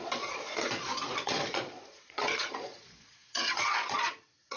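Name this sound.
stirring pan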